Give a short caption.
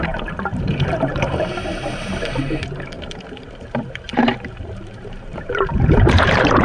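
Scuba diver breathing through a regulator, heard underwater.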